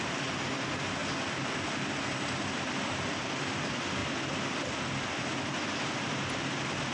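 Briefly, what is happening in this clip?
Electric motor of a De Mattia flex tester running steadily, driving the grips that repeatedly bend the rubber specimens.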